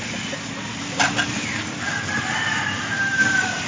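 A rooster crowing once, a long pitched call starting about two seconds in, over steady low background noise. A sharp click comes about a second in.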